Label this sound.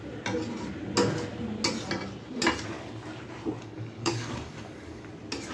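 stirring pan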